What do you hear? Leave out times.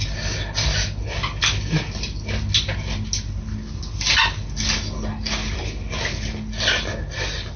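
Close-up eating sounds: a person chewing a mouthful, with irregular soft wet smacks and clicks. A faint steady hum runs underneath.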